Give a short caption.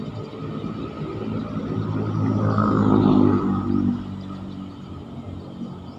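Motor vehicles crossing the concrete bridge overhead.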